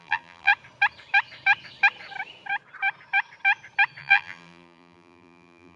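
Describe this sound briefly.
Wild turkey yelping.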